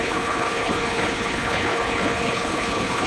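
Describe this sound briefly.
Pre-war Electrolux Model 30 canister vacuum cleaner switched on.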